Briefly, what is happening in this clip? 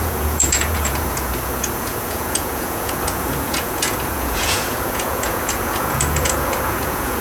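Light, irregular clicks and taps of hands working on a motorcycle engine's spark plugs and plug wires.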